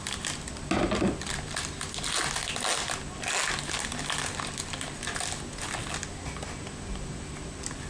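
Crinkling of a trading-card pack wrapper as it is cut open with scissors and the cards are pulled out. It comes in irregular bursts, loudest from about a half to three and a half seconds in, then fades to fainter rustles.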